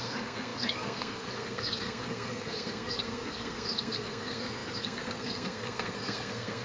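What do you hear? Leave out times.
Honey bees from a disturbed colony buzzing as a dense, steady hum.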